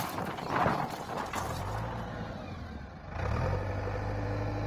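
JCB backhoe loader's diesel engine running, with knocks and clatter in the first second and a half. Its steady engine hum comes in about two seconds in and grows louder after three and a half seconds.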